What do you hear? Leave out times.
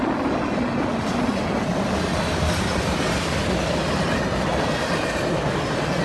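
Freight train cars rolling steadily past at close range: a continuous rumble with the clatter of steel wheels on the rails.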